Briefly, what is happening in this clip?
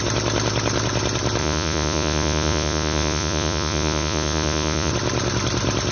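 Model V-twin flame-licker (vacuum) engine running steadily, with a rapid, even popping that its spring-loaded valves make as they draw the flames into the cylinders.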